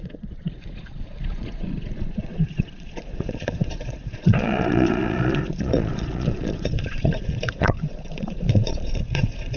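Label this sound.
water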